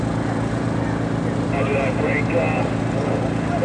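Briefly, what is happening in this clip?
A steady, low engine drone with an even pulse, like a motor idling nearby, with faint voices in the background.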